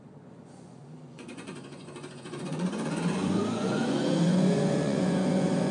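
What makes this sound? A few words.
fire truck pump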